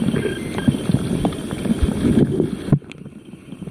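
Camera handling noise in shallow pond water: irregular low knocks and sloshing, with a sharp click about three seconds in, after which it goes quieter.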